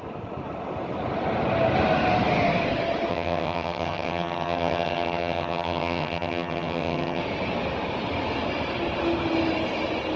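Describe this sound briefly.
PKP Intercity passenger train of locomotive-hauled coaches passing along the platform, wheels running on the rails.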